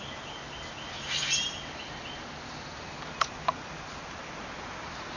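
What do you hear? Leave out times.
Outdoor background with faint bird chirping.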